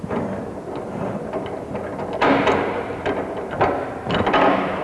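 Metal clanks and knocks of a steel pipe and a yoke pipe vise as the pipe is clamped, the vise's screw handle turned down on it. A sharp knock about halfway through, then several more near the end.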